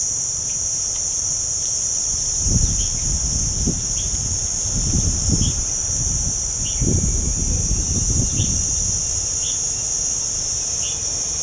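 Steady, high-pitched chorus of insects, with short chirps recurring about once a second.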